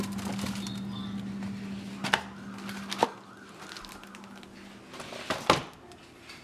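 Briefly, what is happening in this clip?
Frozen lasagna box being handled: cardboard rustling and a few sharp knocks and clatters.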